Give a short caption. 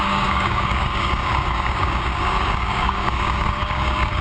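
Rotax Max 125 single-cylinder two-stroke kart engine heard onboard at racing speed. Its pitch climbs and falls several times as it revs up along the straights and drops off into the corners.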